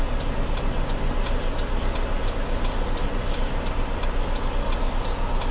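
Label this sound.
ticking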